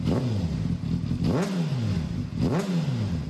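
Honda CBR600RR inline-four sport bike engine being blipped through a newly fitted aftermarket exhaust: three quick throttle blips about a second apart, each revving up sharply and falling back toward idle.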